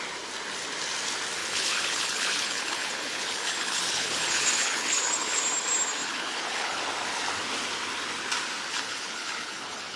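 Road traffic on a wet road: the hiss of tyres swells and fades as a vehicle passes, with a brief high squeal near the middle.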